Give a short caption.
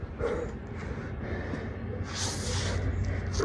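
A man breathing hard after a set of jump squats.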